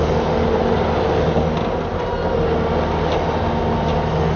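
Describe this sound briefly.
Bobcat S770 skid steer's Kubota V3800 four-cylinder turbo diesel running steadily as the machine drives and turns, with a steady whine over the engine rumble.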